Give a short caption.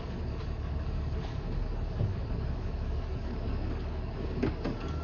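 Lion diesel school bus engine running as the bus manoeuvres.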